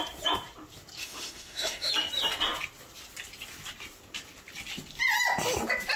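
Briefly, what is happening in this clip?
19-day-old Goldador puppies yipping and squealing in many short, high-pitched cries as they play.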